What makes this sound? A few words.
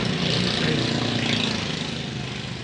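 race car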